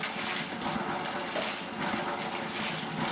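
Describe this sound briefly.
Electric concrete mixer running, its steel drum turning over a wet cement-and-sand load: a steady hum under a constant gritty rattle and slosh.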